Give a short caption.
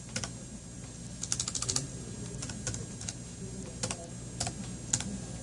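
Typing on a Dell Latitude D830 laptop keyboard: irregular key clicks in short runs with pauses between them, over a faint steady hum.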